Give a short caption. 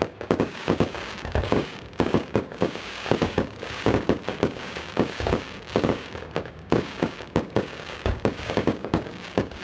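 A fireworks display.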